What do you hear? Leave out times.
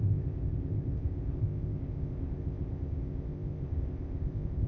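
Steady low rumble of a car driving on a snow-covered highway, heard from inside the cabin: tyre and road noise with the engine running under it.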